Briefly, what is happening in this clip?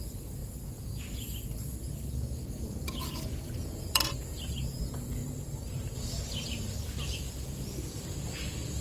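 Outdoor ambience: a steady low rumble with scattered short bird chirps.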